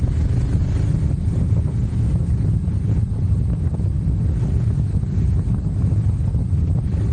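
Royal Enfield Himalayan motorcycle with sidecar riding along, its engine running steadily. A deep, constant rumble is mixed with wind buffeting the microphone.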